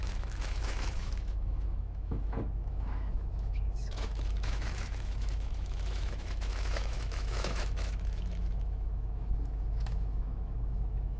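Clear plastic bags crinkling as they are handled and pulled off pink plastic cat-ear attachments, in several irregular bursts with short pauses between.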